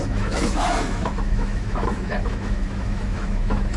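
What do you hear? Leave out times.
A steady low hum with a few short hissing bursts and light sharp knocks as a cobra is lifted from a plastic bucket and put back into a wooden cage.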